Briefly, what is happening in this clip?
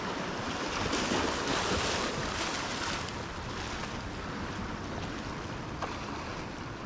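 Pacific surf breaking and washing up the beach, with wind buffeting the microphone.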